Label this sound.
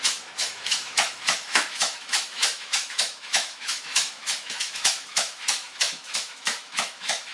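dog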